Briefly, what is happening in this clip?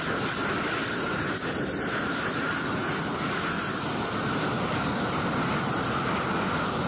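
Propane gas torch on a long lance burner, burning steadily with a loud, continuous rushing noise as it heats the sealed joint around a fresh tarmac patch.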